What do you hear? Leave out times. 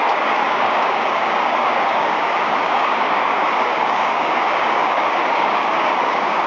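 River water rushing steadily over a shallow rocky riffle.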